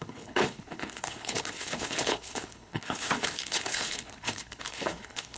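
Plastic packaging being handled and crinkled by hand: irregular rustles and small crackling clicks.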